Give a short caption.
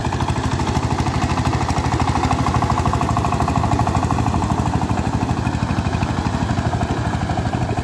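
Two-wheel power tiller engine running steadily under load while the tiller churns through a flooded paddy field.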